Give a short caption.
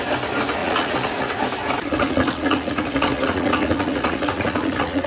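Metal meat grinder running, forcing coloured jelly and ice through its perforated plate: a steady mechanical hum with continuous rattling.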